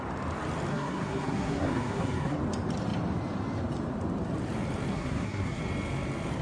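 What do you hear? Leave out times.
TYPICAL TC151A computerized template sewing machine running, its sewing head travelling over the template as it stitches, giving a steady mechanical whir.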